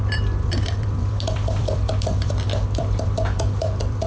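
Water dripping into an aquarium tank in a quick, regular patter of small plops, about four a second, starting about one and a half seconds in. A steady low hum runs underneath.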